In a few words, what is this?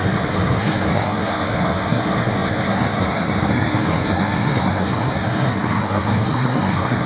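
waterfall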